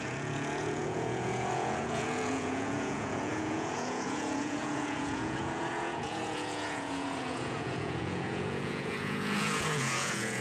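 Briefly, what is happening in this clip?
Several stock race cars running laps of an oval track. Their engines climb and fall in pitch as they accelerate and lift, with a louder rush each time a car passes close by, several times.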